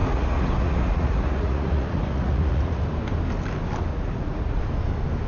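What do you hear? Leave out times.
Road traffic at a city intersection: a steady noise of cars and buses driving past.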